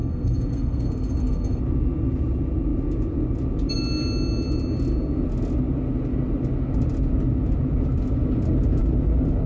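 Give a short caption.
Helsinki tram running along its line, a steady low rumble of wheels on rail and drive with occasional sharp clicks.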